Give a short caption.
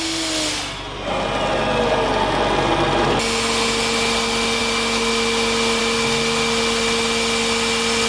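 Mafell FM 1000 router spindle on a DIY CNC mill whining steadily at about 14,000 rpm while a thread mill cuts M5 threads into an aluminium plate, over the hiss of a compressed-air blast.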